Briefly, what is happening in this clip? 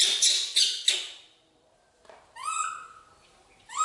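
Baby macaque screaming: shrill calls that each start with a rising squeal and run on as a fast series of high cries. They come in four bouts with short pauses between.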